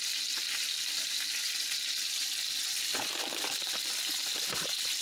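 Diced potatoes sizzling in butter and oil in a stainless steel skillet, a steady frying hiss. A few light rattles and a sharp knock come about two and a half to four and a half seconds in.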